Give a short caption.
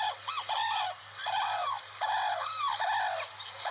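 Sarus cranes calling.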